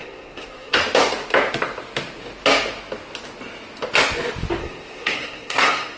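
Plastic clips of an LG Flatron W1934S monitor's front bezel snapping loose as the bezel is prised off by hand: a string of sharp plastic clicks and cracks at irregular intervals.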